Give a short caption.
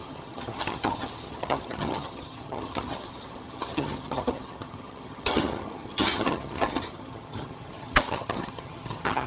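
Metal shokupan loaf tins clattering and knocking as freshly baked loaves are unloaded, with irregular sharp impacts over a steady low hum.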